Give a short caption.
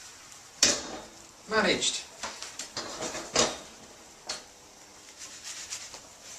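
A pancake tossed and caught in a frying pan on a gas hob: a few sharp knocks and clatters of the pan.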